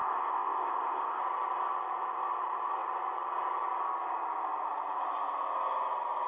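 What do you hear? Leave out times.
Model-railway sound decoder playing a Class 55 Deltic diesel engine sound through its small onboard speaker.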